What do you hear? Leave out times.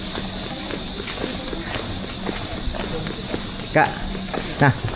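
Footsteps of a small group walking on concrete paving blocks: a steady run of soft shoe taps and scuffs.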